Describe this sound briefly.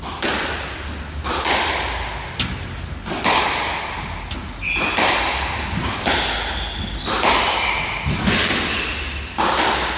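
Squash rally.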